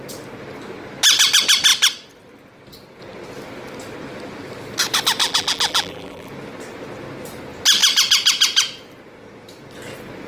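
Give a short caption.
Hand-fed parakeet chicks giving food-begging calls.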